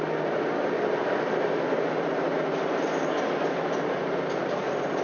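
Interior of a moving bus: steady engine and road noise, with light rattles from the bodywork about halfway through.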